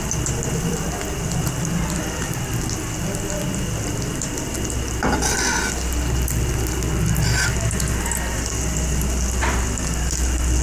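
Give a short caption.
Egg-soaked bread slice frying in ghee in a pan.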